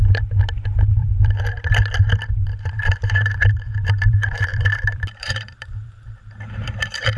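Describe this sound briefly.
Muffled low rumble with scraping knocks, picked up by a GoPro sealed in its waterproof housing on a cod jigger as it goes over the side and is jigged underwater.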